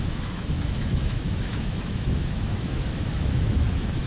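Steady rushing beach ambience of wind and surf, with a heavy, fluctuating low rumble and no distinct events.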